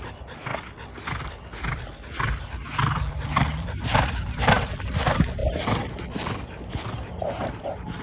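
A horse cantering on a dirt arena, its hoofbeats coming in a steady rhythm of about two strokes a second. They grow louder toward the middle as the horse passes close, then fade as it moves away.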